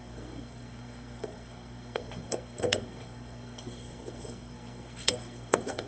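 A few faint, sharp metallic clicks and taps as a steel control arm is worked onto the shaft of a Hydro-Gear hydraulic pump, in two small clusters, one about two seconds in and one a little past the middle.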